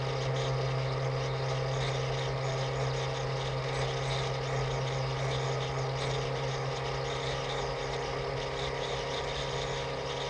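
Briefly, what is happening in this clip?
2005 Suzuki GSX-R750's inline-four engine running at a steady cruise, its drone holding a nearly constant pitch, with a steady rush of wind and road noise over it.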